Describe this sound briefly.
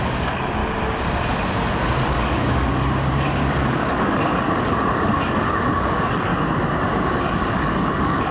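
Vienna street tram rolling along its track, a steady loud rumble of wheels on rails with a low motor hum.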